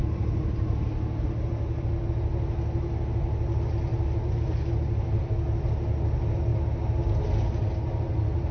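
Semi truck cab at highway speed: a steady low rumble of engine and road noise with a constant droning hum over it.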